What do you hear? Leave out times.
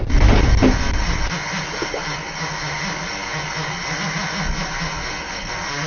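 Water sloshing and splashing in an ice-fishing hole as floating ice chunks are scooped out with a bucket, with two louder splashes.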